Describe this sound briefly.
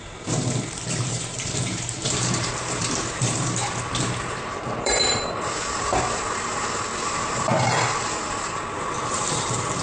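Kitchen tap running into a stainless-steel sink while white ceramic plates are rinsed by hand.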